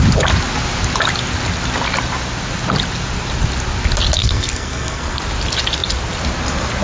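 Wet wheat dough being squeezed and kneaded by hand under starchy water in a metal bowl, with irregular squelches and splashes as the starch is washed out of the gluten.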